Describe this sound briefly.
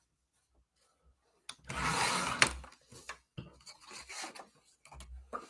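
A sliding-blade paper trimmer cutting a strip of patterned paper.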